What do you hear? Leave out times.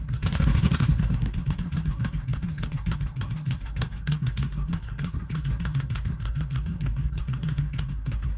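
Suzuki Intruder 1500 LC's liquid-cooled V-twin engine running at a steady idle.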